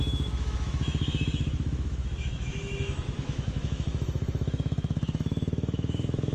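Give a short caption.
Busy city street traffic: motorcycle and car engines running close by.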